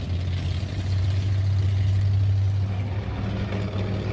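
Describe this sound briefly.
Hot rod engines and exhaust.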